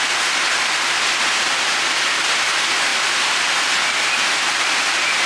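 Steady, even rush of running water, like a forest stream or waterfall.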